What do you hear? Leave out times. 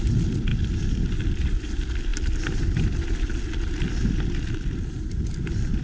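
Wind noise on the microphone of a mountain bike being ridden along a gravel road, with tyres crackling over the gravel.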